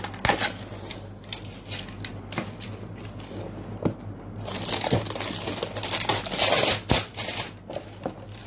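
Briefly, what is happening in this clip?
Cardboard plastic-model kit box being handled and opened, with scattered knocks and rustles.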